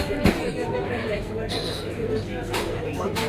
cafe ambience on a sunday morning in autumn.